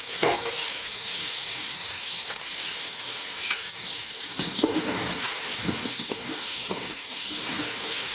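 Diced potatoes and peas sizzling in hot oil and masala in a metal pot, a steady hiss while they are sautéed. From about four and a half seconds in, a spoon scrapes and knocks against the pot again and again as the vegetables are stirred.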